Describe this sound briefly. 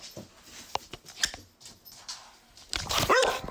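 A dog barking in play, in short sharp calls.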